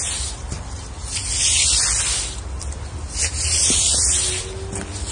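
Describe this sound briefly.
Long-handled broom sweeping dead leaves across paving slabs.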